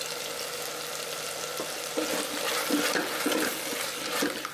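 Tomatoes and spices sizzling steadily in hot oil in a stainless steel Instant Pot inner pot on sauté. From about two seconds in, a silicone spatula stirs through them, with short scrapes and knocks against the pot.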